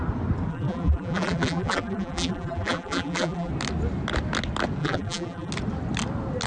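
Exhibition drill team's sharp hand claps and body slaps, short and irregular, a few a second, starting about a second in.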